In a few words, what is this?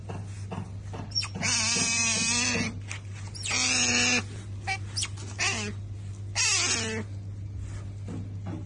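otter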